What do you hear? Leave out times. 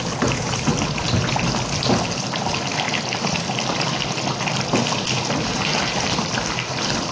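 Chicken cooking in yogurt in a karahi, the watery yogurt sauce bubbling and sizzling with a steady fine crackle.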